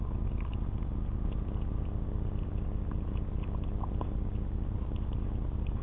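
Marten feeding in a bird feeder: many small irregular clicks and crunches from chewing nuts and rummaging through seed, over a steady low hum.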